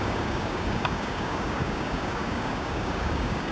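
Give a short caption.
Steady outdoor background noise, heaviest in the low end, with a few faint clicks.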